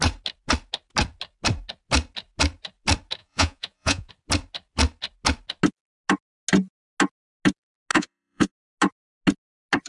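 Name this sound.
ticking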